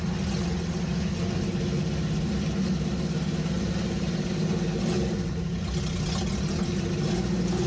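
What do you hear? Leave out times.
Old Willys truck's engine running with no muffler under the cab floor, heard from inside the cab as the truck drives.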